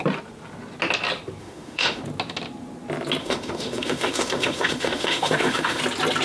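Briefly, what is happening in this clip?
Water poured into a Dometic Go hydration jug.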